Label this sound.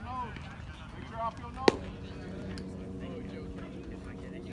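catcher's mitt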